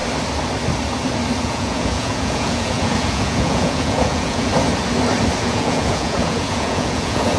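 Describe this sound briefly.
Pallavan Express passenger train running along the track.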